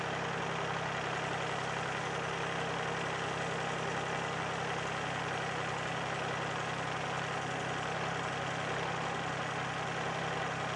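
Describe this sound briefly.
Kubota L3901 compact tractor's three-cylinder diesel engine running steadily while its front loader works.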